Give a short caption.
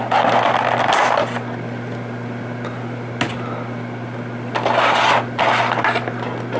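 Clear plastic action-figure packaging crinkling and clicking as it is handled and pulled free.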